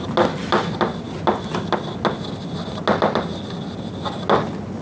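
Chalk writing on a blackboard: a string of short, sharp taps and scratches at an uneven pace as words are written. One tap about four and a half seconds in stands out.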